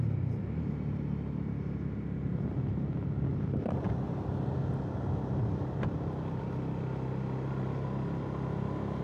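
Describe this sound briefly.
KTM 390 Duke's single-cylinder engine running on the move over a steady rush of wind. The revs climb.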